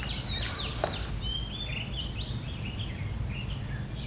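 Small birds chirping in short, scattered high calls over a faint steady low hum, with a single faint click about a second in.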